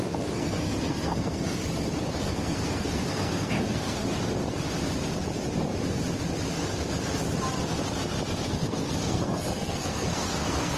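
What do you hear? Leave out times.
Wind buffeting the microphone over a steady low rumble of heavy-vehicle engines.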